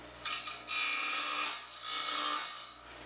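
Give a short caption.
Chicago Electric bench tile saw running steadily.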